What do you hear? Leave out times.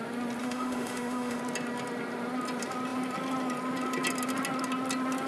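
Electric motor of a 750 W fat-tire tadpole e-trike whining under throttle.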